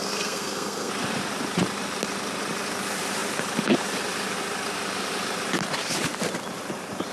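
Steady low hum of road traffic and idling vehicles at a closed level crossing, with a few sharp knocks; the loudest come about three and a half and five and a half seconds in.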